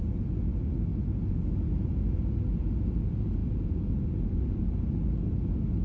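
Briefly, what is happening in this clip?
Cabin noise in a Boeing 737-800 on approach with flaps extended: a steady low rumble of the engines and airflow. A faint steady hum and a few light clicks sit under it.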